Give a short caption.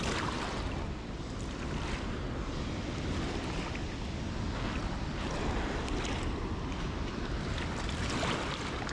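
Steady rush of a fast, high-running river, with wind on the microphone.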